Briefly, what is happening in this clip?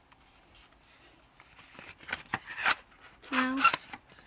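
A cardboard puzzle box being opened by hand and its packaging handled: irregular scrapes, rustles and sliding of cardboard and paper.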